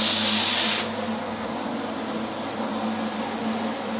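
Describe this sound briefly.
Plasma cutter switched on with no arc struck: a steady hiss of air over a low hum.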